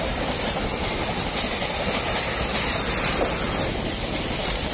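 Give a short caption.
Train passing close by on the rails: a steady rumble with the clickety-clack of its wheels.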